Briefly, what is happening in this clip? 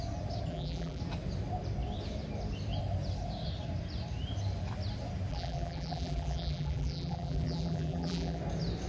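Small birds chirping outdoors.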